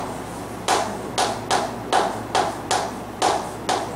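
Chalk tapping and scraping on a chalkboard as words are written: a run of about seven short, sharp strokes, roughly two a second.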